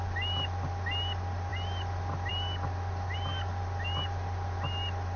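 Osprey calling: a series of seven short chirps, each sliding upward and then levelling off, about one every 0.7 seconds. A steady low hum runs underneath.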